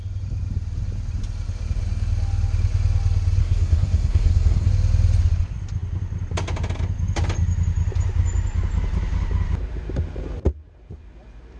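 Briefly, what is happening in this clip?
Motorcycle engine running at low speed.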